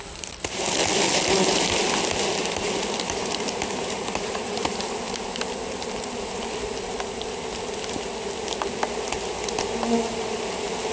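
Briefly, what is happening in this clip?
Honeybees buzzing at a hive, with scattered light ticks.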